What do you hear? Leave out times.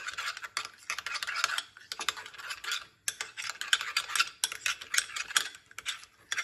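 Cutlery stirring in a bowl, mixing minced veal with mayonnaise, mustard and ketchup.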